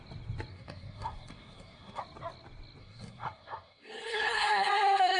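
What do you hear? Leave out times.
Scattered dog barks.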